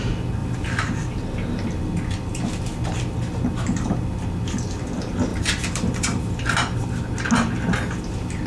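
Boston Terrier puppy eating dry food from a stainless steel bowl: faint, irregular clicks and crunches, coming thicker in the second half.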